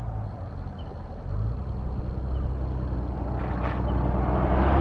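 Low, steady hum of an idling vehicle engine, with wind noise on the microphone growing louder over the last few seconds.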